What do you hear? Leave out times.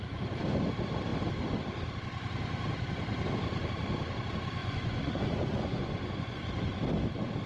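Strong wind buffeting the microphone in uneven gusts, over a motorcycle engine idling steadily.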